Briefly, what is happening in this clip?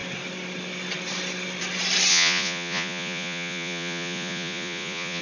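Metallic clanks and clatter at a charcoal carbonization furnace's burning fire door, a few irregular knocks over a steady hum.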